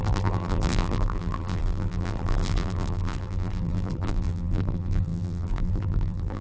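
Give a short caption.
Off-road vehicle engine running at low speed on a rough trail, its pitch rising and falling a little with the throttle. Frequent short knocks and scrapes sound over it throughout.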